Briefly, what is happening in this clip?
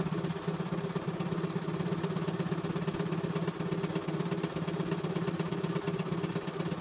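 CNY E900 computerized embroidery machine stitching a design, a steady, even mechanical running hum as the needle works and the hoop carriage moves the fabric.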